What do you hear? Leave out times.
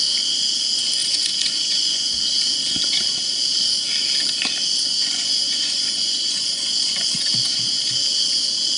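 Steady night chorus of insects, a continuous high-pitched trilling in several layered pitches.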